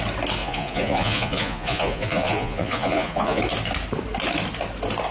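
Wooden spatula stirring a thick milk-and-cheese sauce in a non-stick kadai, a rapid, irregular run of clicks and scrapes against the pan through the sauce.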